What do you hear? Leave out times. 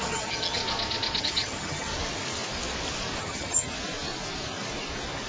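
Outdoor ambience of birds chirping over a steady hiss.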